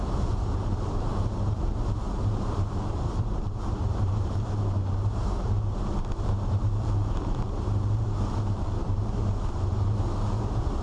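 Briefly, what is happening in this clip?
A Sea Ray 34 cruiser's engines running at steady speed, a constant low drone, mixed with wind and the rush of water from the rough lake.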